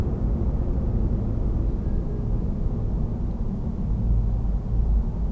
doors, Karl Liebknecht Straße, Berlin, Germany - wind through front door crevice, inside and outside merge
softened sounds of the city, apartment building and a room
Sonopoetic paths Berlin
Berlin, Deutschland, European Union